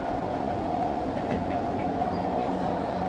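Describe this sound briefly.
Singapore MRT East-West Line train running at speed through a tunnel, heard inside the carriage: a loud, steady rumble of wheels on rail with a steady whine over it.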